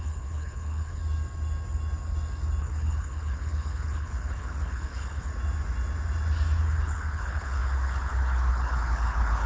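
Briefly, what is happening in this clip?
A CSX SD40-2's EMD 16-cylinder two-stroke diesel approaching, a low rumble that grows steadily louder.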